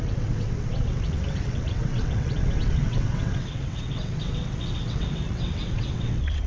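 Small birds chirping in quick, high, repeated notes over a steady low rumble; the chirping stops about six seconds in.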